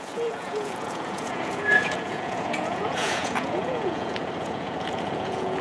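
Open-bench electric trolley car running slowly around a track loop: a steady rolling noise, with a brief high tone about two seconds in.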